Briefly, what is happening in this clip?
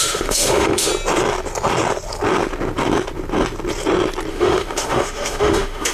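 Biting and chewing of packed shaved ice.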